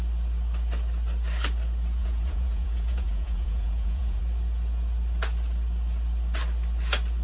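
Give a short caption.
A steady low hum runs without change, with a handful of brief clicks and crinkles as a model plane's wing and its packaging are handled.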